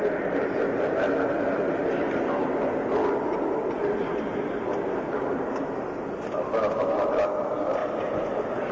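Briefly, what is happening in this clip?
Many voices of a large congregation sounding together in a steady, unbroken mass, with a man's voice carried over a microphone and hall amplification.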